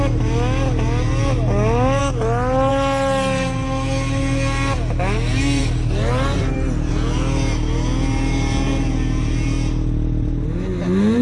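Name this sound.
snowmobile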